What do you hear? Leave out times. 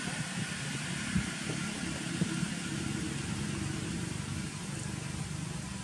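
A steady low mechanical hum, as of a motor running in the distance, with a faint high whine that slowly falls in pitch and scattered soft clicks throughout.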